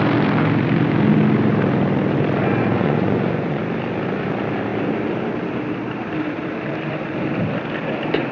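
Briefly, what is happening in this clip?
Motorcycle engines running steadily.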